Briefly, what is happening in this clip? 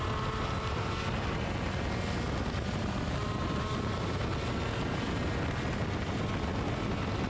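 125cc two-stroke shifter kart engine running, heard onboard with heavy wind noise on the microphone; the engine pitch rises and falls slowly.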